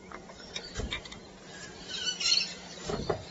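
Bricks set down one at a time on wire mesh over garden soil: a soft thud with a little scrape about half a second in, and another a little after two and a half seconds in. A bird chirps briefly between them.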